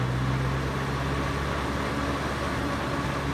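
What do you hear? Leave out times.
Ford 601 Workmaster tractor's four-cylinder engine running as the tractor is driven.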